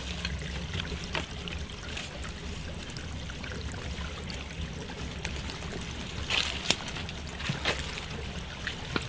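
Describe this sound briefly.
Shallow forest stream trickling and flowing over its bed, with a steady low rumble underneath and a few short sharp sounds.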